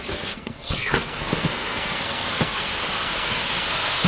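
A large polystyrene foam packing insert rubbing and scraping against the walls of a cardboard box as it is worked loose, a steady rushing scrape that grows louder toward the end, with a few soft knocks.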